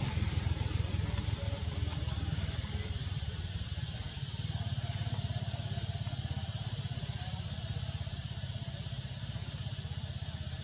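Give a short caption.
Outdoor forest ambience: a steady high-pitched insect drone over a low rumble.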